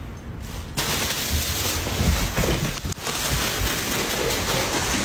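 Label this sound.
plastic bag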